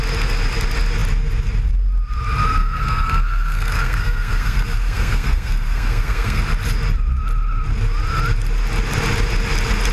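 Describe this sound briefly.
BMW E36 engine running hard while the car drifts on a wet track, heard through heavy wind rumble on a microphone mounted outside the car. A thin wavering tyre squeal comes and goes several times, and the engine sound briefly drops away a few times.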